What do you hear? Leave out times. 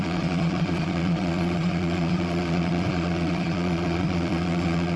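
Cessna 172SP's four-cylinder Lycoming IO-360 engine and propeller running steadily in flight, a constant drone heard from inside the cockpit.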